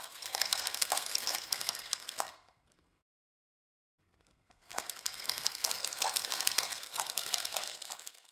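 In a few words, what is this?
rustling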